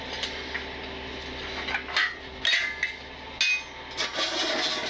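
Heavy steel wheel-lift scoops and their locking pin clanking against the tow truck's wheel-lift frame as they are pinned and strapped in place: a handful of sharp metal knocks between about two and four and a half seconds in, over a steady engine hum.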